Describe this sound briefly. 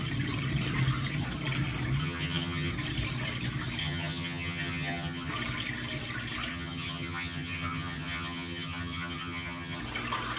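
Steady trickle of water from an aquarium, running throughout.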